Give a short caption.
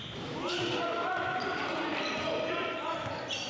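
Live game sound of basketball in a large gym: a ball bouncing on the hardwood court, with indistinct shouting and talk from players and bench.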